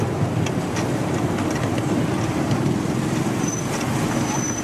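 Miniature railway train running along the track, heard from a passenger car: a steady rumble of wheels on the rails.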